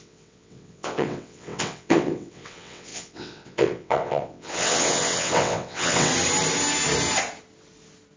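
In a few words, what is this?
power drill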